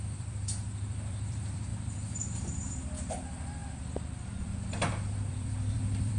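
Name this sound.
cat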